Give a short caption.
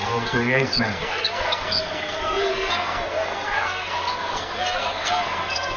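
Basketball being dribbled on a hardwood arena court during live play, with sneakers squeaking and steady crowd noise.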